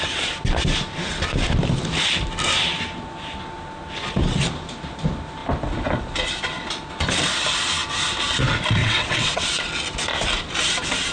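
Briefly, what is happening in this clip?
Pine trim boards being rubbed down with a rag and handled, with scattered light knocks of wood on wood.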